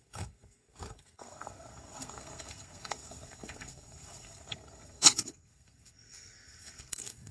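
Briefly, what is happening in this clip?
Hand-held crank can opener working around a can's rim: a string of irregular metallic clicks and scrapes.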